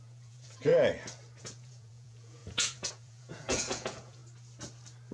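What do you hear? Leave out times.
Scattered clicks and knocks of a clamp tool and plastic PEX fittings being worked by hand, over a steady low hum.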